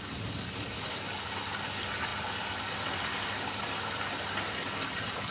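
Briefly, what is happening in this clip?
Water running from a tap into a plastic basin, a steady splashing rush while laundry is washed by hand in it.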